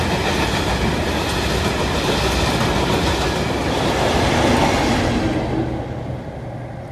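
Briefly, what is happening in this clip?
A pair of Class 37 diesel locomotives with English Electric V12 engines passing at speed.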